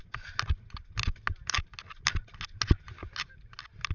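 A runner crawling through wet mud, with irregular slaps, splashes and squelches of hands and body close to a chest-mounted action camera, several sharp knocks a second.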